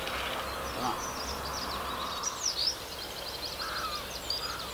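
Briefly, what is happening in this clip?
Outdoor lakeside background.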